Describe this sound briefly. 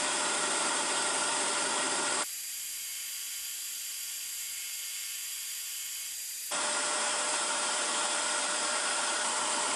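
Hegner scroll saw running and cutting through a thin wooden board, a steady buzz with a few held tones.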